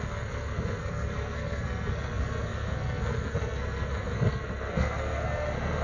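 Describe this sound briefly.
CAT D3C crawler dozer's diesel engine running steadily.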